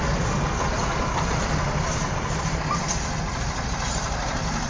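Ford tractor's diesel engine running steadily with a fast low throb as it pulls a heavily loaded sugarcane trolley, front wheels lifting off the ground under the load. A short knock about three seconds in.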